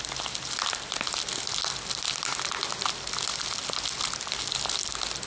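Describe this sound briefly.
Packaging around a brush being handled and crinkled, giving a continuous stream of irregular, sharp crackles.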